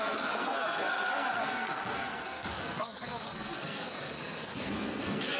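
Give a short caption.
A basketball bouncing on a hardwood gym floor during live play, with players' shoes squeaking in short chirps, all echoing in a large sports hall.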